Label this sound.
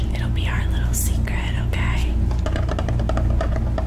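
whisper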